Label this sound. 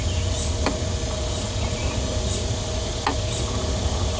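insect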